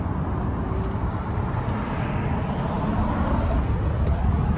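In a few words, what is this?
traffic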